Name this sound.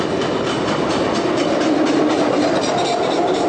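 freight train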